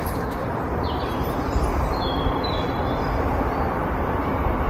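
Small birds chirping, a few short high notes about a second or two in, over a steady low outdoor background noise.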